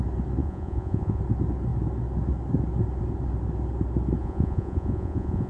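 Low rumble of a car idling, heard from inside its cabin, with an uneven throb.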